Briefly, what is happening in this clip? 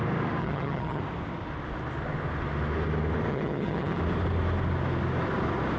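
Scania R580's 16.4-litre V8 diesel engine pulling a loaded low-loader away under load, its low note rising and dropping back several times as it gathers speed. Surrounding road traffic runs beneath it.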